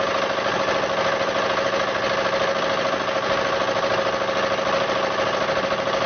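A wooden river boat's engine running steadily while under way, heard on board, with a fast, even chugging and a steady hum.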